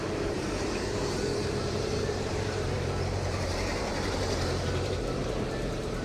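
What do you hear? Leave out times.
Steady wind rush and road noise on a handlebar action camera's microphone as a road bike rides along a road, with motor traffic passing.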